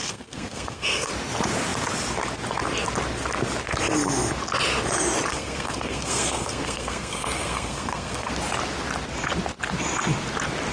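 Shih Tzu licking a pitbull's face: a run of irregular wet licking and smacking clicks, with one short falling squeak about four seconds in.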